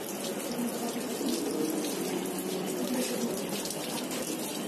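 Water running steadily from a tap and splashing into a basin.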